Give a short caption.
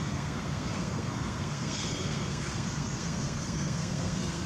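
Steady outdoor background rumble like distant road traffic.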